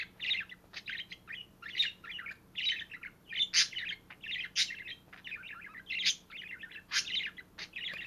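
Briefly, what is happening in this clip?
Pet budgerigar chattering: a rapid run of short chirps, clicks and warbled notes.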